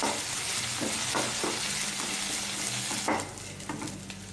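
Sliced shallots, garlic and coriander leaves sizzling in hot oil in an aluminium kadai while being stirred with a wooden spatula, with a few sharp scrapes and knocks of the spatula against the pan. The sizzle grows quieter about three seconds in.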